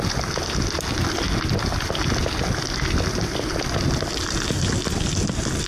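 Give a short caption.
Wind buffeting the camera's microphone over the crunch and rattle of mountain-bike tyres rolling fast down a gravel road.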